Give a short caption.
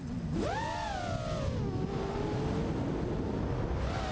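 The brushless motors and propellers of an LS210 FPV racing quadcopter whine, heard through its onboard camera. The pitch rises and falls with the throttle.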